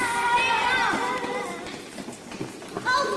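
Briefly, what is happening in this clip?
A group of young children talking and calling out at once, many high voices overlapping so that no words stand out.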